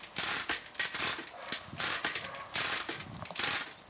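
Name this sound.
ratchet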